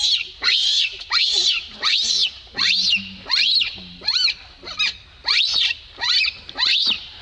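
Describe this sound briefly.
Baby macaque crying in distress.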